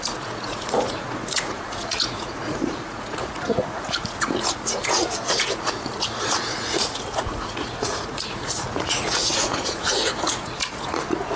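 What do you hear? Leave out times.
Several people eating chicken and rice by hand: chewing and biting.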